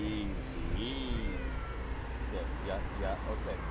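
Two stray tabby cats yowling at each other in a standoff: two long, low, wavering yowls in the first second and a half, then a few shorter cries. A steady traffic rumble runs underneath.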